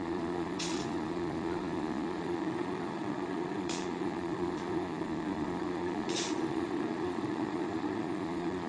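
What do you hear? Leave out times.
JCB backhoe loader's diesel engine running steadily under working load as the rear backhoe digs soil.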